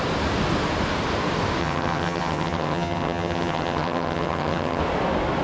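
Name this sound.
rushing water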